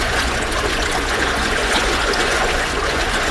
canal, Drava river, Zrkovci, Slovenia - under small bridge